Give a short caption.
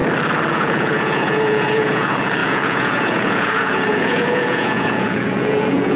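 Avro Lancaster bomber's piston engines and propellers running in a steady drone with a fast, even pulse.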